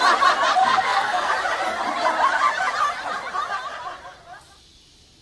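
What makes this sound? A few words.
laughter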